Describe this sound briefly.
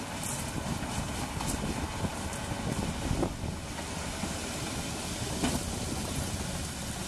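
Diesel engine of a tracked RNLI lifeboat launch tractor running steadily as it moves the lifeboat on its carriage across the shingle, with a few short crunches from the stones.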